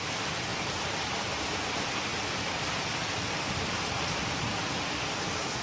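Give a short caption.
Heavy rain falling in a steady downpour.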